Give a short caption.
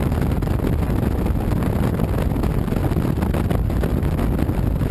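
Motorcycle cruising on the road: a steady rush of wind on the microphone mixed with the engine's low drone, with no changes in pace.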